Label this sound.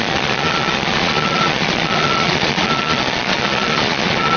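backup alarm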